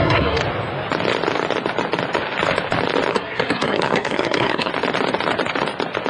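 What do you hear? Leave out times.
Aerial fireworks display.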